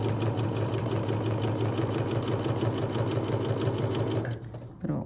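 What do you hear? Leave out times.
Domestic electric sewing machine stitching through quilt layers with a rapid, even needle rhythm.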